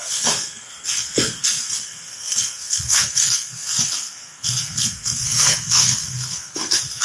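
Loaves of bread and dividers being handled and stacked into a basket: rustling and crinkling with many small taps, with chickens calling in the background.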